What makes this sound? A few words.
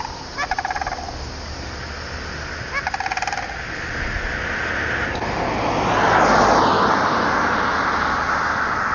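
crane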